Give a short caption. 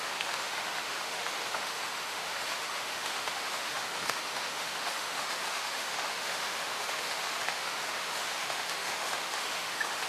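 Steady rain, an even hiss with scattered drop ticks.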